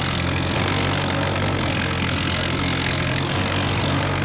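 Avro Lancaster's Rolls-Royce Merlin V-12 piston engines running steadily at low power, a deep even drone.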